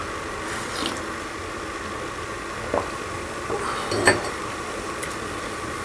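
A person sipping from a ceramic mug, then small knocks about three and four seconds in as the mug is handled and set down, over a steady low room hiss.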